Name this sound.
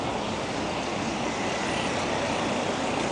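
traffic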